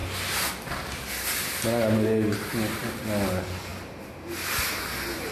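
Bodies and clothing rubbing and sliding on interlocking foam floor mats as wrestlers shift position, in several short brushing spells; a voice sounds briefly twice in the middle.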